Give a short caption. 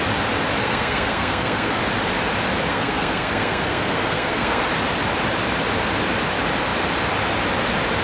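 Steady, even background noise of an indoor room, with no distinct events.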